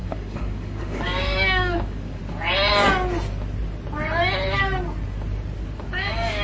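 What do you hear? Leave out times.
Amazon Echo Dot smart speaker playing recorded cat meows.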